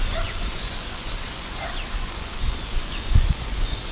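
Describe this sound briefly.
Gusty wind buffeting the microphone as an uneven rumble, with short bird chirps scattered through.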